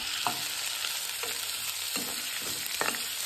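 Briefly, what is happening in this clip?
Chopped onions sizzling in hot oil in a frying pan while a metal spoon scrapes and stirs them, with many short clicks of the spoon against the pan.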